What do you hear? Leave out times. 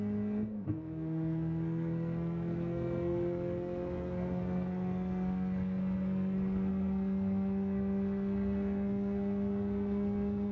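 Cabin sound of a 2018 Honda Accord's turbocharged 1.5-litre four-cylinder engine pulling under hard acceleration at high highway speed.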